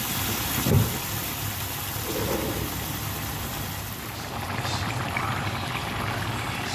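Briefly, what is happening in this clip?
Beef curry sizzling and bubbling in a non-stick pan after the beef's boiling water has been stirred in, with a wooden spatula stirring through the sauce.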